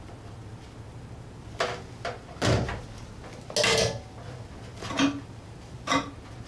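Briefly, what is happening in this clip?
Irregular clicks, knocks and light scrapes from a screwdriver and stiff wires being handled in a metal breaker panel while the wires are fed to a double-pole breaker.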